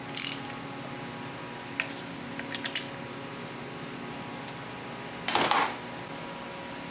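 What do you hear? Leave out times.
Hand ratchet tightening the bolts of a mechanical fuel pump on an engine block, heard as short runs of quick pawl clicks separated by pauses.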